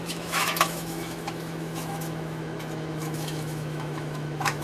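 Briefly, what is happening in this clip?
Metal top cover plates of a Sony CV2000 reel-to-reel video recorder being set back in place and screwed down.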